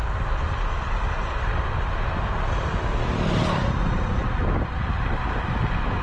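Wind buffeting the microphone and tyre and road rumble from an electric scooter riding at speed, loud and steady, with a brief louder swell about three and a half seconds in.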